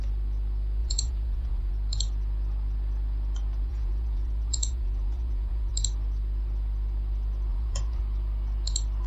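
Computer mouse button clicks, about six or seven spaced a second or so apart, over a steady low hum.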